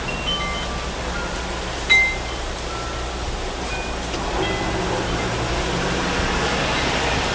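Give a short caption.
Wind chimes ringing now and then, single clear notes at several different pitches sounding at irregular moments, over a steady low hum.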